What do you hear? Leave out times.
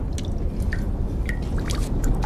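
Water dripping at irregular intervals over a low, steady rumble.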